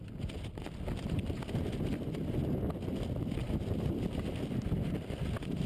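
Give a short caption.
Strong gusty wind buffeting a GoPro's microphone.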